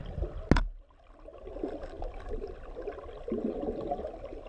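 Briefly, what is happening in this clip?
Flowing water in a fish ladder pool, heard underwater through a GoPro's housing: a dull, steady rush with a low rumble. Scattered sharp clicks break it.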